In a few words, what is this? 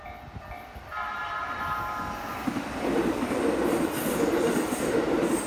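train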